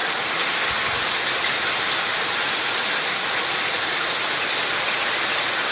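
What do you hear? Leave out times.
Heavy rain pouring down steadily, an even unbroken hiss, with a few soft low thumps now and then.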